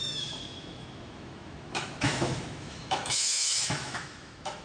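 Pneumatic hissing and clicking from a YCM Supermax XV1020A vertical machining center: a short burst about two seconds in, then a strong blast of hissing air lasting most of a second, and a couple of sharp clicks near the end.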